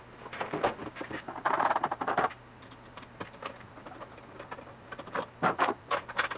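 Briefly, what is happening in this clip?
Irregular plastic and metal clicks, knocks and rattling from a combination embroidery and sewing machine being switched from embroidery to sewing mode.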